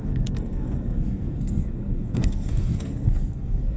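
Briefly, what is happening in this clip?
A car being driven, heard from inside the cabin: a steady low engine and road rumble with small clicks and rattles.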